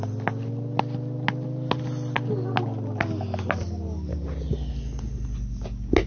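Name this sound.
fidget toy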